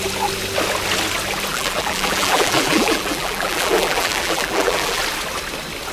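Water in a shallow jungle stream trickling and splashing, with irregular splashes coming thickest through the middle.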